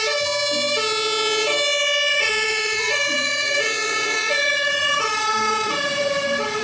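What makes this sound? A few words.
siren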